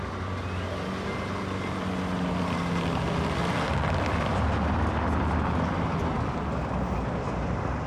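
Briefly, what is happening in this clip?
Street traffic: cars driving past, tyres rumbling over stone-sett paving.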